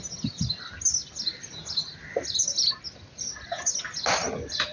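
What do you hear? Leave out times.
Small birds chirping faintly and repeatedly, short high calls one after another.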